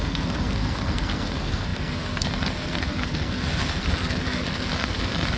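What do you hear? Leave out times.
Heavy rain falling steadily, pattering on the umbrella overhead and on the river and boat, an even hiss with a low rumble under it.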